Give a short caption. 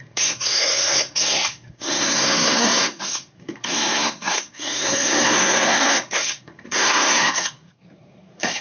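Electric drill boring holes through an aluminium rail into plywood, run in a dozen or so short bursts that start and stop.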